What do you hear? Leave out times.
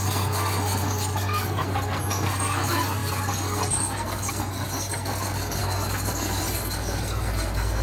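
Small crawler bulldozer's diesel engine running steadily under load as it pushes rock and gravel fill, with the clatter and squeal of its steel tracks.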